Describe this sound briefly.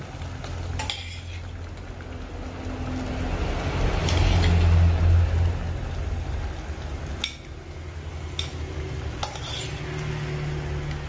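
A metal spoon scraping and clinking against a ceramic plate and an earthenware pot as food is pushed off the plate and stirred, with several sharp clinks. Food sizzles steadily in the pot over a gas burner.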